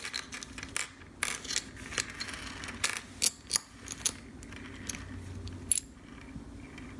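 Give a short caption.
Irregular small clicks and taps of carburetor parts being handled and pulled apart on a stone countertop: the diaphragm cover, gasket and diaphragm plates separating, with small steel screws clicking against the stone.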